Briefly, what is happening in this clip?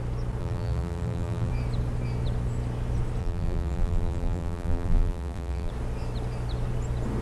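A steady low electrical hum runs underneath.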